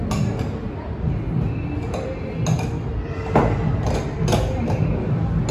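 Small glass bowls clinking and knocking as they are picked up and set down on a counter: about half a dozen separate sharp clicks, the loudest about three and a half seconds in.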